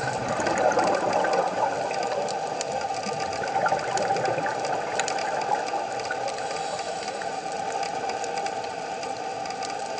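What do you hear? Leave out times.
Underwater sound from a scuba dive.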